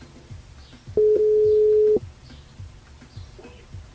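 Telephone ringback tone on an outgoing call: a single steady ring at one pitch, about a second long, starting about a second in. The called line is ringing and has not yet been answered.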